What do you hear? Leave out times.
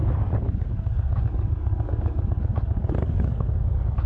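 Indian Chief's V-twin engine running at low speed with a low, rapid beat as the motorcycle rolls along a dirt shoulder.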